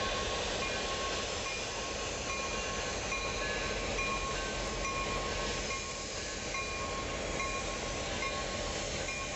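Pair of EMD diesel switcher locomotives, an SW14 and an SW1001, running as they move a cut of freight cars along the track. Brief high-pitched tones recur over the steady diesel and rail noise every second or so.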